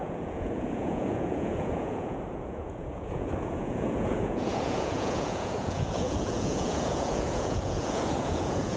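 Ocean surf breaking and washing up the beach, with wind buffeting the microphone; the wash of the waves grows brighter and a little louder about halfway through.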